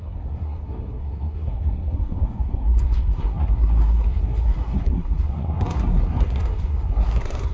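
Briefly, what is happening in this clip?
Tram running along its line with a steady low rumble.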